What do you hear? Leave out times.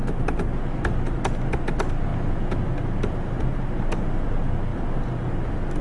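Typing on a computer keyboard: irregular keystroke clicks in quick runs, over a steady low hum.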